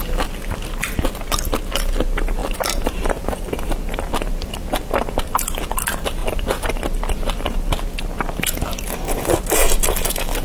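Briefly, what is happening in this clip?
Close-miked eating of whole shrimp in chili sauce: biting into the shrimp, crunching and chewing.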